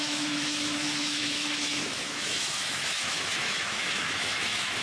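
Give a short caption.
Twin-engine turboprop taxiing close by, its engines and propellers running with a loud high whine.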